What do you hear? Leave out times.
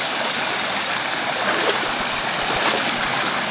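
Shallow creek water running over flat rock ledges and riffles.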